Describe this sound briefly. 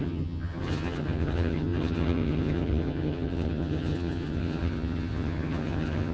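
Mountain bike riding fast down a dry dirt singletrack, with a steady rush of wind on the microphone and the tyres rumbling over the dirt.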